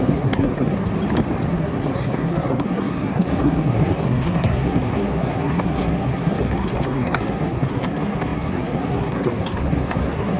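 Steady rumble of traffic on a busy road, with a few scattered light clicks and knocks.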